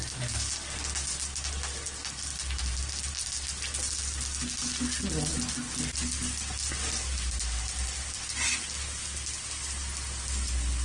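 Potato slices, tomato halves and a meat patty sizzling in oil on a large flat metal griddle, a steady crackle of fine pops, with a short metal scrape of tongs about eight and a half seconds in.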